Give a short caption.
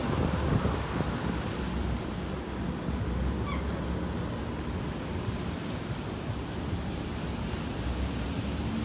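A city transit bus driving past on a wet road.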